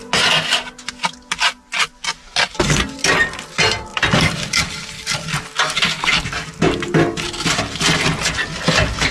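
Sharp taps and scrapes of bricklaying. Then, from about two and a half seconds in, a steady run of knocks and scrapes as split firewood is pushed into the burning firebox of a small metal wood stove, over a low rumble.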